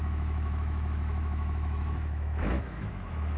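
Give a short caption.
The 5.9-litre 12-valve Cummins inline-six turbo diesel of a 1993 Ram 350, with a VE injection pump, idling steadily while it smokes after water in the fuel was flushed through.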